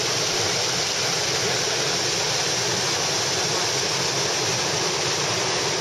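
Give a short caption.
Waterfall rushing, a loud, steady noise of falling water.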